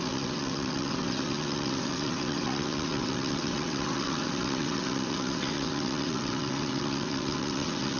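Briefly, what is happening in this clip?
A small motor humming steadily: several held tones with a constant hiss over them, unchanging throughout.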